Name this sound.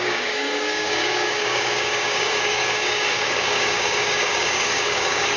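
track saw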